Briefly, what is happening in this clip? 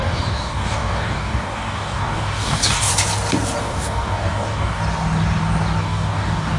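Outdoor ambience.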